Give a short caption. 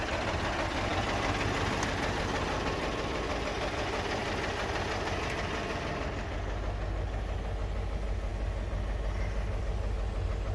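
Mercedes-Benz 2626 6x6 tipper's V8 diesel engine idling steadily.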